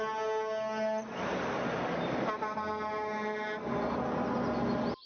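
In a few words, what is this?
truck horn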